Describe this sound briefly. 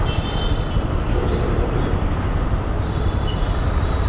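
Steady, loud city traffic rumble at a road junction, with several short vehicle horn toots spread through.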